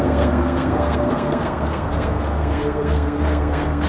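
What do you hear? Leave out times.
Gloved hand rubbing and brushing black gel stain onto a carved Monterey cypress wood stand: soft, irregular scratchy strokes over a steady low hum.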